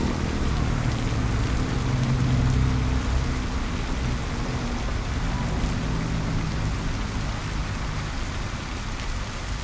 Hidalgo Park, Julián de Obregón, Blvd. Adolfo López Mateos, Industrial, León, Gto., Mexico - Hidalgo Park Fountain
It's a fountain that has a base of about ten meters long by four. There were some people passing by and some cars and buses by the big boulevard where it's located.
I recorded this on Saturday on February 15th, 2020 at 13:57.
I was in front of the fountain for a while, I turned around on my bicycle and stay in front of the fountain a little more time.
I used a Tascam DR-05X with its own microphones and a Tascam WS-11 windshield.
Original Recording:
Type: Stereo
Es una fuente que tiene una base de unos diez metros de largo por cuatro. Había algunas personas que pasaban y algunos automóviles y autobuses por el gran bulevar donde se encuentra.
Grabé esto el sábado 15 de febrero de 2020 a las 13:57.
Estuve frente a la fuente por un tiempo, di la vuelta en mi bicicleta y me quedé un poco más delante de la fuente.
Usé un Tascam DR-05X con sus propios micrófonos y un parabrisas Tascam WS-11.
15 February 2020, 13:57